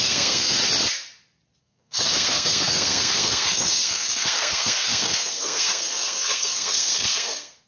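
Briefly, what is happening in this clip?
Compressed air hissing from a shop air-hose blow gun, blowing dirt and debris off a small generator engine.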